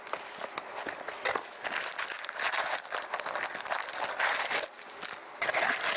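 Foil-wrapped 2013-14 Panini Contenders hockey card packs crinkling and rustling against the cardboard as they are pulled out of the hobby box, with many small irregular crackles.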